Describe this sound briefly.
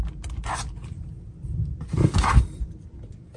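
Plastic accessory swords being slid into the holders on the back of an action figure: faint plastic clicks and scrapes, with a few short scraping strokes.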